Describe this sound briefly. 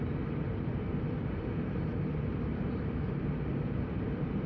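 Steady cabin noise of an airliner in flight, heard from inside the cabin: a constant low rush of engine and airflow.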